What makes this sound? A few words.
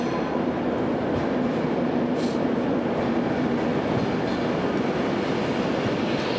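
train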